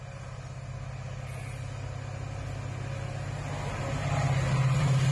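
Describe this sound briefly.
WDP4D diesel-electric locomotive with a 16-cylinder two-stroke EMD engine, working under power as it accelerates, with a steady low engine note growing steadily louder as it approaches and loudest as it passes close by.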